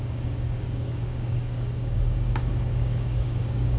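Steady low hum with a deeper rumble swelling in about halfway, broken by two single clicks from a laptop's keys or trackpad, one about two and a half seconds in and one at the end.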